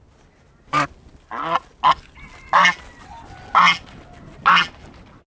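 Domestic geese honking: about six short honks, roughly a second apart, the last three the loudest.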